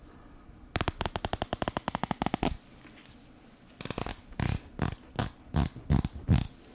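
Teeth of a comb flicked close to the microphone, giving rapid trains of crisp clicks, one right at the start and a longer run in the first half. In the second half comes a series of irregular, heavier handling sounds.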